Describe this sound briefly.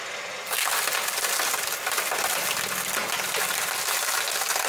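Car tyre rolling over a row of crispbread crackers and crushing them.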